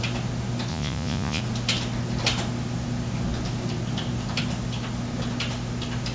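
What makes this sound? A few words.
clicks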